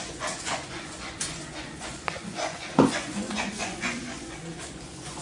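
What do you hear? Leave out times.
Two dogs, a Cavalier King Charles spaniel and a small shaggy puppy, playing together.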